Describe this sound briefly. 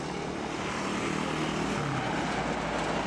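Boeing 737-8 jet engines landing and rolling out on the runway.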